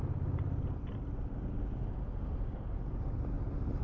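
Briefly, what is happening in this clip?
Honda Rebel 1100 DCT's parallel-twin engine running steadily at low road speed, heard from the rider's position with wind and road noise as a continuous low drone.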